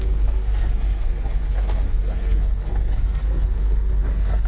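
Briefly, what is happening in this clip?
Car driving slowly on a gravel road, heard from inside the cabin: a steady low rumble of engine and tyres with a faint wavering engine hum, and scattered clicks and rattles from the loose surface.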